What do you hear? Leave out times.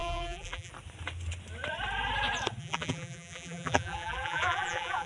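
Goats bleating.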